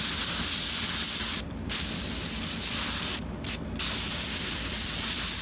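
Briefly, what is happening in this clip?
Siphon-feed airbrush spraying black paint onto a paper towel: a steady hiss of air through the nozzle, cut by short pauses each time the trigger is let off.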